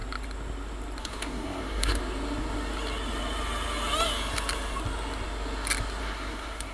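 Plastic parts of a partly dismantled Canon PowerShot SX100 IS compact camera being handled and pried at: a few light clicks, with a short squeak of flexing plastic about halfway through.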